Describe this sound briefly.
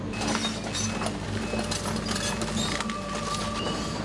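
Tracked excavator at work on a house demolition: engine and hydraulics running steadily, steel tracks clanking and squealing over debris, with repeated cracks and crashes of timber breaking.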